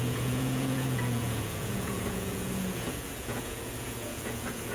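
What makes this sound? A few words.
truck engine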